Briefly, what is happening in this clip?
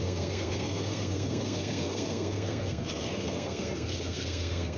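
Honda NC750X parallel-twin engine running under a rider on a sandy dirt track.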